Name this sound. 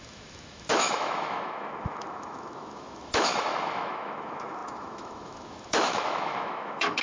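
pistol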